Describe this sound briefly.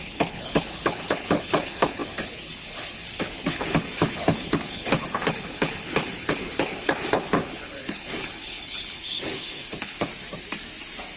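Hammering on a wooden truck cabin frame.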